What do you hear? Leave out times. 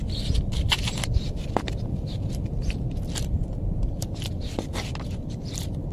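Scattered clicks and scrapes of a small metal tin being opened and its contents scraped out with a metal utensil, over a steady low rumble.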